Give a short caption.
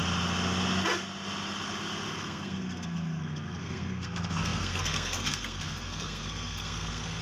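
Truck engine heard from inside the cab while driving.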